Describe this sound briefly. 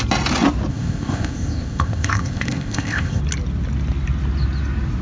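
Bialetti aluminium moka pot being handled.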